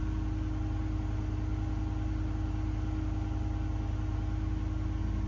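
2023 Ford F-150 Platinum's engine idling steadily, a low, even hum.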